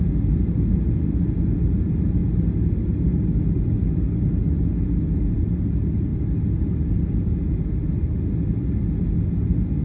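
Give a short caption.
Cabin noise inside a Boeing 737-800 on final approach: a steady low rumble of airflow and the CFM56-7B engines, with faint steady tones above it.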